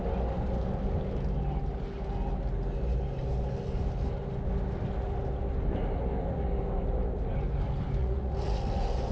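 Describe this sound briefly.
A sportfishing boat's engines running steadily under way: a continuous low drone with a steady hum above it.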